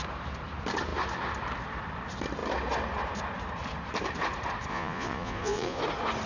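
Tennis rally: the ball is struck by rackets with a sharp pop about every one and a half seconds, with fainter knocks between the hits.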